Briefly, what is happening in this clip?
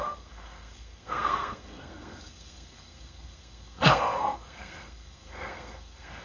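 A man's heavy breathing while doing Superman holds.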